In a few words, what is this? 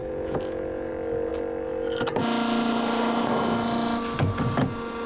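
fuel pump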